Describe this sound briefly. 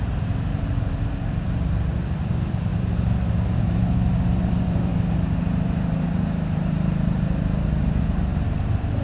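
Riding lawnmower engine running steadily with a low, even drone.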